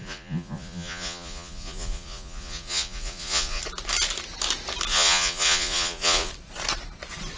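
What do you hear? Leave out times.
Foil wrapper of a Panini Donruss Elite football card pack crinkling and tearing as it is opened with gloved hands.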